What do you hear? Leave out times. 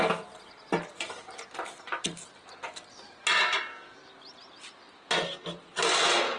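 Irregular clinks and clatters of kitchen utensils and cookware, about fifteen sharp knocks, some with a short ring.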